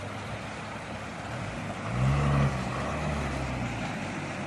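Floodwater rushing steadily across a road. About two seconds in, a vehicle engine revs up, then holds at a steady run.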